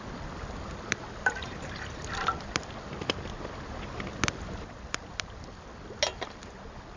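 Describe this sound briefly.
Water poured from a plastic bottle into a metal camp kettle, with a wood fire crackling in sharp pops throughout.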